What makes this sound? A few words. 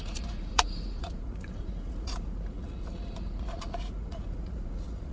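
plastic spoon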